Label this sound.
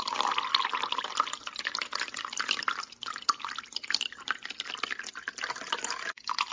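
water tap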